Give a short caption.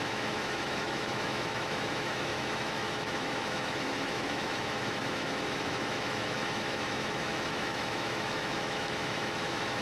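A vehicle engine idling with a steady hum and a few constant tones, unchanging throughout.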